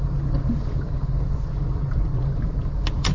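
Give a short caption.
Motorboat engine running steadily with a low, even hum.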